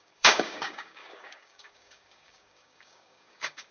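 A single rifle shot about half a second in, its report echoing briefly, followed by faint clicks and one sharp, much quieter crack near the end.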